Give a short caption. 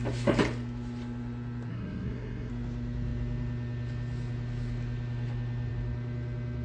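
Steady electrical hum from a running machine.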